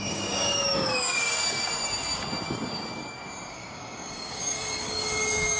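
Electric ducted fan of a Hobby-Lobby F-4 Phantom II foam RC jet (70 mm fan, brushless outrunner motor) whining at high power as the jet flies past twice. Its pitch drops as it goes by, about half a second in and again near the end, and it is loudest at those moments.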